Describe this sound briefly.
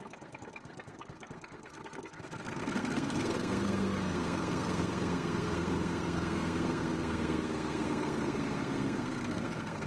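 Briggs & Stratton 4hp Quantum single-cylinder lawn mower engine running at a low idle.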